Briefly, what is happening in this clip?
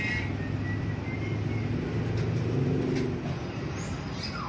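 Caged hill myna squawking and whistling.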